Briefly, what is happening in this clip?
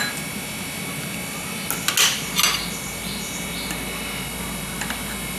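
Scattered sharp clicks and clinks of kitchen scissors, plates and pastries being handled.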